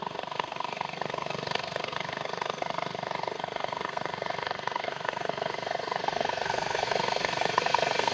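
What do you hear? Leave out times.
Eurocopter AS365 Dauphin helicopter approaching, growing louder as it comes in, its rotor beating rapidly.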